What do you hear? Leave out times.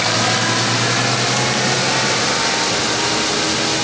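Vintage rally cars driving past one at a time. The first car's engine grows loud.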